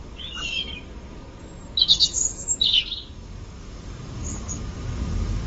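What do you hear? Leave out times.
Small songbirds calling: an irregular series of short, high chirps and call notes, some in quick clusters.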